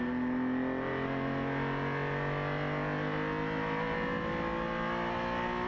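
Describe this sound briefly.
Porsche 911 RSR's flat-six racing engine heard from inside the cockpit, revving hard through the gears, its pitch climbing with each gear and falling sharply on downshifts and braking into corners. The engine is one that its driver says was not running at full strength.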